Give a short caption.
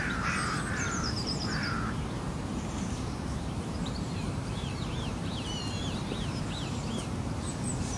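Birds calling outdoors over a steady low background noise.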